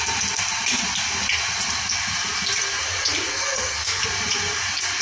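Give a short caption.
Spring rolls frying in hot oil in an iron kadai: a steady sizzle with irregular, sharp crackling pops.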